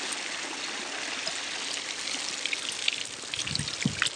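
Water pouring and splashing out of a Prowler 820 robotic pool cleaner as it is lifted from the pool, slowly tapering off to a trickle and drips. A couple of low thumps come near the end.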